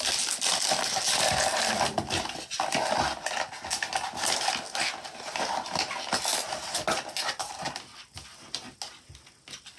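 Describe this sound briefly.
Foil-lined plastic blind-box wrapper being crinkled and crumpled by hand.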